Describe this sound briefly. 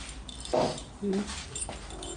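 Domestic cats meowing for food.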